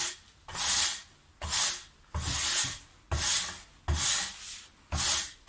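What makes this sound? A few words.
wood scraping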